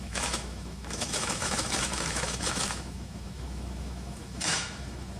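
Small plastic zip bag of dried chili peppers crinkling and rustling as it is handled: a short crackle, then a longer stretch of dense crackling. About four seconds in comes one sharp click, the loudest sound.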